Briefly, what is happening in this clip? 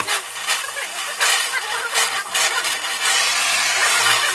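Gas welding torch flame hissing steadily against a steel radiator pipe, with scattered sharp crackles as the joint is welded.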